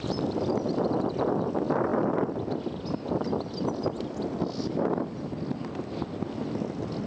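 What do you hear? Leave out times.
A bicycle rattling and rumbling over paved streets, picked up by a camera riding on the bike, a dense clattery noise. It comes in long loud stretches with a few quieter spells.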